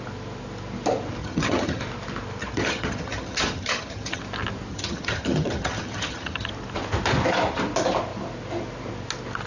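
A cat batting a small ball toy across a carpeted floor: irregular taps, knocks and scuffles of the toy and paws, with two sharp clicks near the end.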